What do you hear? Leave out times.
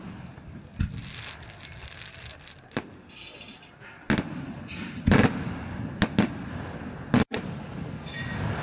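Aerial fireworks shells bursting overhead: a string of about ten sharp bangs over a continuous low rumble.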